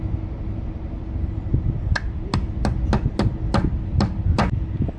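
Hammer tapping a nail held as a centre punch on a metal speargun trigger plate, marking hole positions for drilling: about eight quick, sharp taps starting about two seconds in.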